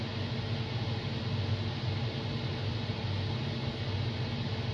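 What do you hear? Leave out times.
A steady low hum with an even hiss, like a fan or other running room equipment, holding the same level throughout with no distinct knocks or clicks.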